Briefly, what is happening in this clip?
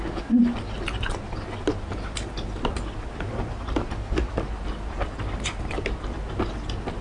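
Close-miked eating of soupy noodles and baby octopus: chewing, mouth smacks and small clicks throughout.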